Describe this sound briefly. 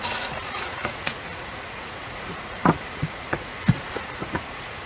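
Irregular knocks, clicks and rustles of boots, clothing and wooden poles as a person climbs onto a raised log bed and settles down on it, over a steady outdoor hiss.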